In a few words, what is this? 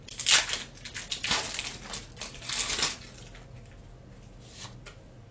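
foil wrapper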